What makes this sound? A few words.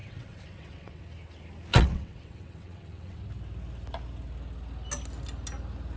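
backhoe engine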